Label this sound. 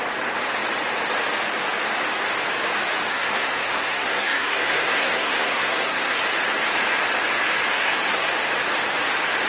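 rain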